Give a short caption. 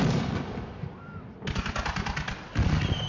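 Fireworks going off.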